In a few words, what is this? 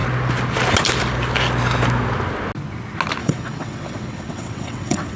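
baseball bat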